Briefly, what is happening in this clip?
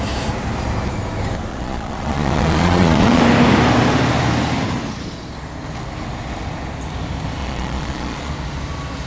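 Diesel railbus engine running at low speed as the railbus rolls slowly forward, a steady low rumble.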